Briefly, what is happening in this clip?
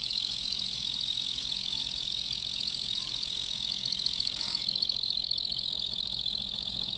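Vertical band saw cutting steel plate.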